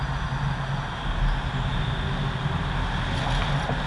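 Steady low rumble of wind on the microphone and flowing river water around a kayak, with a few faint clicks near the end.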